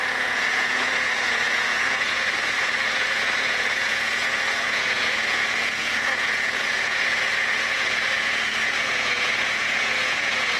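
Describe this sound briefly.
Stihl GTA 26 battery-powered mini chainsaw running and cutting through a thick lilac branch, a steady high whine whose pitch wavers slightly as the chain works through the wood.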